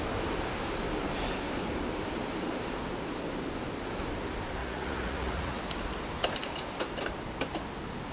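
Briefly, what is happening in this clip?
Wind rushing over the microphone and bicycle tyres rumbling on the ride, a steady noise heaviest in the low end.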